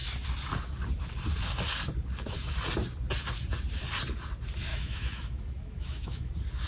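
Paper sticker sheets and planner pages being handled, with irregular short crinkling, rubbing and peeling strokes as a sticker is taken off its sheet.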